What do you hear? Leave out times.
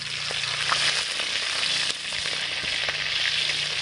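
Marinated chicken wings deep-frying in hot oil in a wok, a steady sizzle with fine crackling.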